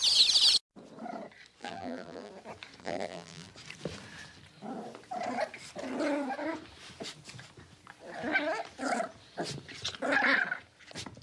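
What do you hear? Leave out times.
A run of young animals calling. It opens with four short rising-and-falling kitten mews.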